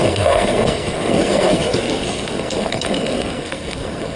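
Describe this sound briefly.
Footsteps rustling through dry leaf litter and undergrowth.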